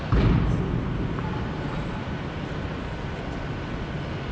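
Steady low rumble of a large indoor tennis hall, broken about a third of a second in by one loud, low thump that dies away within about half a second.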